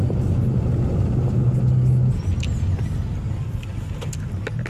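Volkswagen Jetta driving, heard from inside the cabin: a steady low engine and road drone that eases off about two seconds in. A few light clicks follow near the end.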